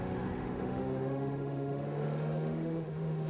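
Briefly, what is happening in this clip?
Toyota AE86's four-cylinder engine heard from inside the cabin, driven hard on track: the engine note climbs and falls over and over as it revs up through the gears and drops back for corners.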